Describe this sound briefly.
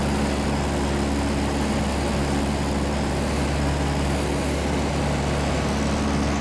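Single-engine high-wing light aircraft heard from inside the cabin: the piston engine and propeller drone steadily in level flight, a deep hum with a rushing hiss over it.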